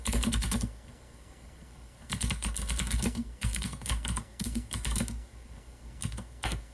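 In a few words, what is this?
computer keyboard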